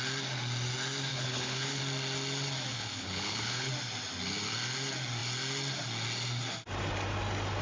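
Semi-truck diesel engine revving hard during a burnout, its pitch rising and falling several times, with a thin high whine above it. It cuts off abruptly near the end, giving way to a steady low drone.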